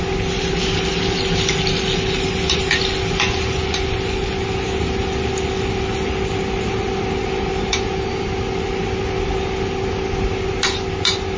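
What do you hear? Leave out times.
Clams in soy-sauce dressing sizzling steadily on a hot grill pan, with a steady hum underneath.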